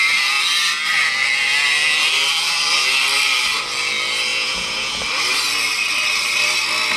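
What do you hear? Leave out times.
Small two-stroke motorcycle engines revving in short repeated bursts at a race start.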